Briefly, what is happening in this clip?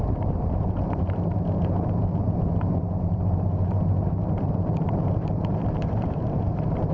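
Dirt-track race car's engine at racing speed, heard from inside the cockpit, its note rising and falling as the throttle comes on and off. Wind buffets the microphone over the engine.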